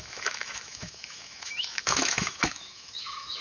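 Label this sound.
birds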